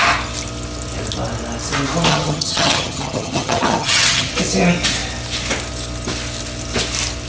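Shallow water in a turtle tub splashing and trickling in irregular small bursts as a Chinese box turtle moves through it, over a steady low hum.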